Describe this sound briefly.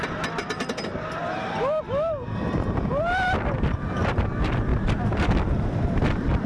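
Voices in the loading station of a Vekoma SLC suspended looping coaster over a steady hum.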